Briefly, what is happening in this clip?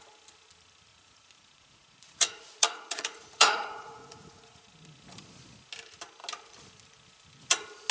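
Irregular metal clicks and taps of a hand tool on the nuts that hold the fan motor to the top grille of a heat pump's outdoor unit, as they are tightened down. A few of the clicks ring briefly.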